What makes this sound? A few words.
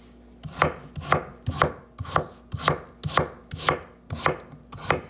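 knife chopping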